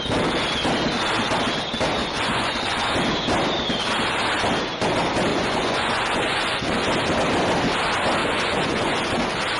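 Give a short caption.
New Year's Eve fireworks: a loud, dense, continuous crackle of firecrackers and bursting rockets.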